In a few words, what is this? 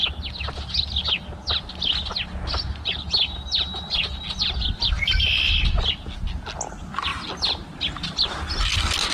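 sparrow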